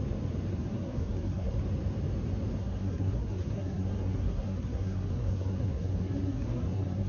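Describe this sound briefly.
Cabin noise of a small propeller plane in flight: a loud, steady engine and airflow drone with a low hum.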